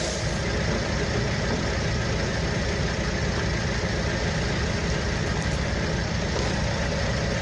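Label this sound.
pressure washer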